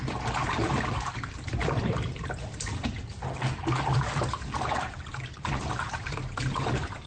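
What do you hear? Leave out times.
Stir-fry sizzling and bubbling in a wok while a wooden spatula tosses the food, with repeated scrapes and knocks against the pan. A steady low hum runs underneath.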